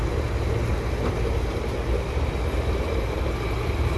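Gas station pump dispensing fuel, a steady rushing hum of the pump and the fuel flowing through the hose into the tank.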